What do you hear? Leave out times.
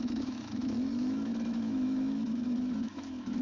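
KTM dirt bike engine running under a rider on a trail, its pitch rising and falling with the throttle.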